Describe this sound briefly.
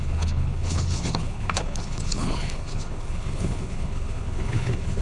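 Car engine idling, heard from inside the cabin as a steady low rumble, with a few sharp clicks and knocks close by.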